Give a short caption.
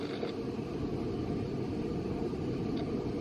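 Steady rushing of river water.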